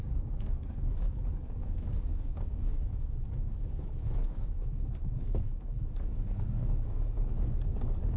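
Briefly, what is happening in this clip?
Steady low rumble of an SUV driving along a rough dirt track, heard from inside the cabin: tyre and road noise mixed with wind, with scattered small knocks throughout.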